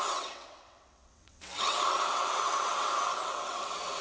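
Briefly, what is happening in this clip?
AGP PF8 press-fitting tool's 550-watt electric motor running through one ram cycle: a click.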